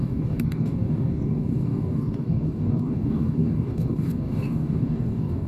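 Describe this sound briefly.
Steady low rumble of a jet airliner's cabin in flight, heard from a passenger seat, with a few faint clicks.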